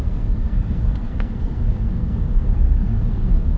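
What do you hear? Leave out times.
Car driving: a steady low rumble of tyres on the road and the running car.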